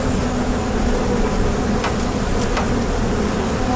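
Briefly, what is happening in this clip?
Honeybees buzzing steadily in a dense hum.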